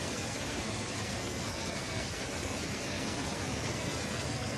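Muddy flash-flood water rushing down a river channel: a steady, even rushing noise of the torrent.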